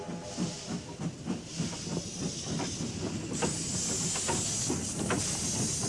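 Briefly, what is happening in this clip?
Steam locomotive working.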